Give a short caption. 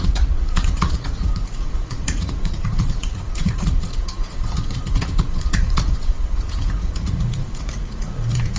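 Typing on a computer keyboard: a steady run of irregular key clicks, sometimes in quick flurries, with short pauses between.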